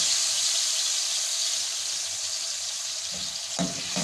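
Butter melting and sizzling in a hot pan, a steady hiss that eases off slightly, with a single sharp knock near the end.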